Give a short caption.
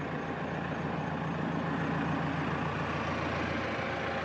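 Vehicle engines idling steadily, a low, even hum.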